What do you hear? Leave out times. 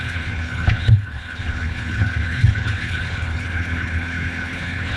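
Quad bike (ATV) engine running steadily as it is ridden.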